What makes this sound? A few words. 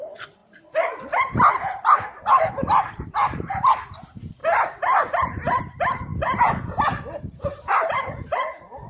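dog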